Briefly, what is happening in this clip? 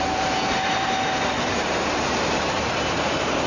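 Steady machinery noise in a metal-fabrication workshop.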